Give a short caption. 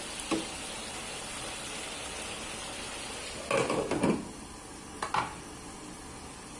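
Vegetable pieces frying in oil in a nonstick pan, with a steady sizzle while a spatula stirs and taps against the pan.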